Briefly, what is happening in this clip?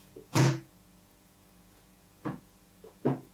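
Palms slapping a tabletop.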